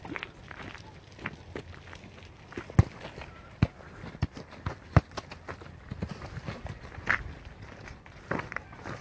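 Footsteps on a gravel path, irregular steps with a few sharper clicks.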